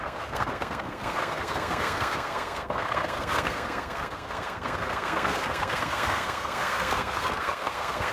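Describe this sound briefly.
Storm-force wind gusts buffeting the microphone in a loud, continuous rush.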